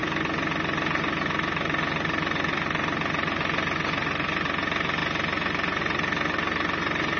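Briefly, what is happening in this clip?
Tractor diesel engine running steadily under load as it drives the hydraulic ram that tips a trailer bed full of soil.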